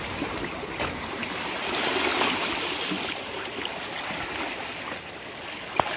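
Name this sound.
water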